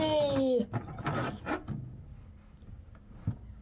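A plastic wrestling action figure slammed onto a toy wrestling ring's mat with one sharp clack, while a voice gives a long call falling in pitch. A few light plastic clicks follow as the figures are handled, then only faint room tone.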